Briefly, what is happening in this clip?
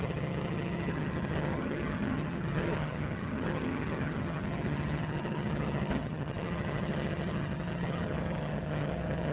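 Harley-Davidson Street Rod 750's 750cc 60-degree V-twin, freshly started, idling through its black 2-into-1 exhaust.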